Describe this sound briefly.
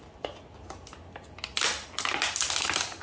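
Clear plastic tomato packaging crinkling and crackling as it is handled and opened, in two spells.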